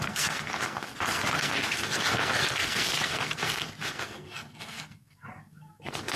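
Sheets of paper rustling as documents are handled and turned close to the microphone, in uneven bursts with a brief lull about five and a half seconds in.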